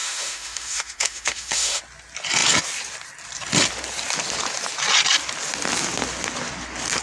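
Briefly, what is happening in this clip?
A garden spade stabbed into soil over and over, each stab a short crunch as the blade cuts through earth and old raspberry roots, with soil and dry leaves crackling in between.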